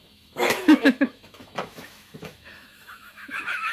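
A cat's brief calls: a loud one about half a second in, and a higher, wavering one near the end, with a few light knocks between.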